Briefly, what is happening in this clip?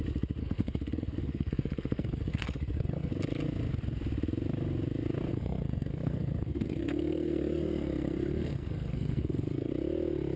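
Kawasaki KLX dirt bike's single-cylinder four-stroke engine running, its revs rising and falling as the rider works the throttle along the trail. Clattering and scraping from the bike bouncing over ruts, with a couple of sharp knocks.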